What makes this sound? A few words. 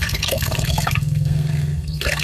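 spring water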